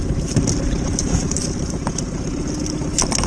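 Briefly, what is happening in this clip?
Wind on the microphone and water slapping against an inflatable boat.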